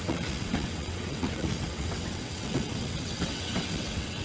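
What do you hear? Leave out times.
Steam locomotive and a goods train passing close by.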